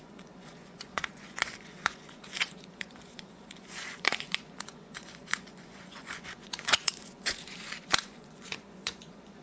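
Thin aluminium foil pie pan crinkling and crackling as its cut side is bent down by hand, in irregular sharp crackles, loudest about three and a half and six and a half seconds in.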